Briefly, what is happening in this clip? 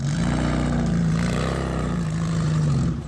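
Engine of a caged off-road 4x4 pickup revving in repeated surges as it pulls away over a rutted dirt track, the note rising and falling several times.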